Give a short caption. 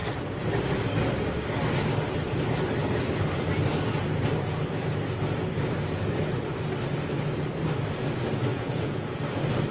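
Sydney C-class single-truck tram running along the track, heard from inside its wooden saloon: a steady rumble of wheels on rail with continual rattling and clicking.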